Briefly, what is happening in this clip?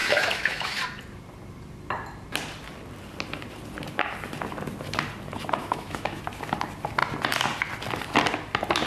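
Silicone spatula stirring a watery sugar-and-egg mixture in a stainless steel bowl.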